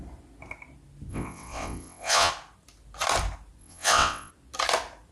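Four short sharp plastic clicks, about one a second from a little over two seconds in, as the model figure's retractable telescoping eyepiece is slid and worked by hand.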